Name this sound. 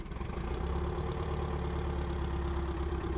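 diesel engine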